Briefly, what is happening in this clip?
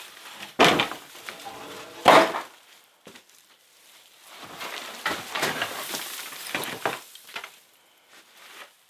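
Wood and debris being moved by hand and dropped.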